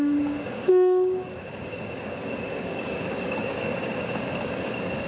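Class 20 diesel locomotive sounding its two-tone horn, a low note then a higher note about half a second in, each under a second long. The locomotive's engine then idles steadily underneath.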